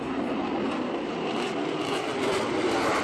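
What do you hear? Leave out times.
Military jet fighter flying a low pass.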